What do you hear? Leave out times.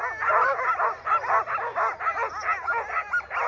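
Harnessed sled dogs barking and yipping excitedly, many dogs at once in a constant overlapping chorus.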